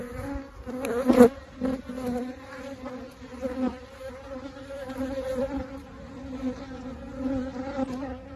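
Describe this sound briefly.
A swarm of bees buzzing, a steady drone that swells and fades as bees fly close past.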